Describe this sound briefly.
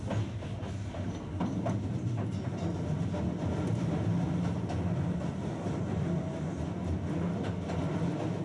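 Running sound inside a Hankyu new 1000 series electric multiple unit with permanent-magnet synchronous motors: a steady rumble of wheels on rail with scattered clicks over rail joints.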